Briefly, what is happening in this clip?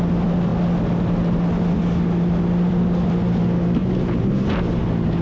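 Jet ski engine and jet pump running at a steady cruising speed: a loud, even drone at one pitch, with water rushing past and wind on the microphone.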